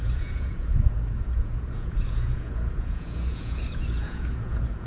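Wind buffeting the microphone in an uneven low rumble, with a single thump about a second in. Faint high chirping calls sound in the background.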